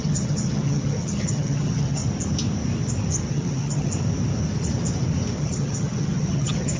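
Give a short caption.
Insect chorus trilling steadily in the trees.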